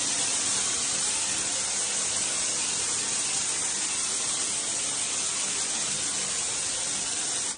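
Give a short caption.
Spray foam insulation hissing steadily from the spray gun of a DAP 323 foam insulation home kit as it coats a wall.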